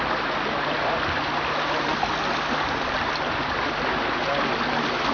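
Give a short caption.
Steady rushing noise at an even level, with no distinct knocks or clicks.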